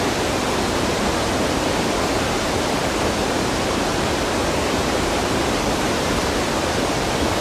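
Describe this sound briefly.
Steady rush of a rain-swollen mountain stream.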